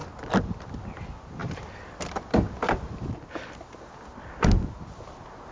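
Pickup truck driver's door: the latch clicks open, a few sharp clicks follow as the hood release is pulled inside the cab, and the door shuts with a solid thud a little before the end.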